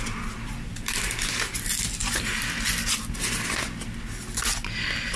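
Paper-and-card die packaging being pulled and torn open by hand: faint rustling and crinkling with scattered sharp crackles, the loudest a little before the end.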